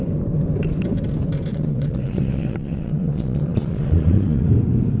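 Steady low rumble of wind buffeting the microphone, with a few faint light ticks.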